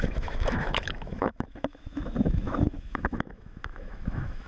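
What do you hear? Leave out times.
Water sloshing and splashing against a GoPro camera held at the water's surface, with irregular gurgles and knocks as the microphone dips in and out of the water.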